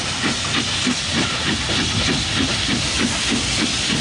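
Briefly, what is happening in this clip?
Steam locomotive working under steam, its exhaust chuffing in an even beat over hissing steam. The beats quicken and grow louder as it picks up speed.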